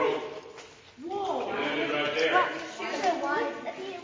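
Several people's voices talking, with no clear words, and a brief lull about a second in.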